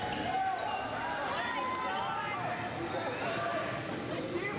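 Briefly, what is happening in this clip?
Basketball being dribbled on a hardwood gym floor among the shouts of players and spectators in a large echoing gym.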